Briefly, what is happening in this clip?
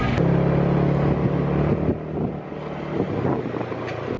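Small motorcycle engine running.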